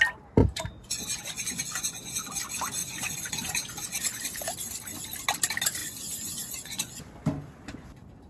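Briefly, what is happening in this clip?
Kitchen sounds of crepe batter being made.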